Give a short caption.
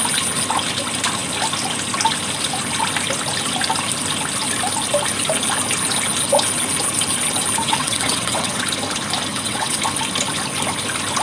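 Water in an aquarium trickling steadily, with faint scattered small pops and drips.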